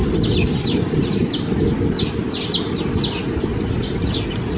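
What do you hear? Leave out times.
Small birds chirping.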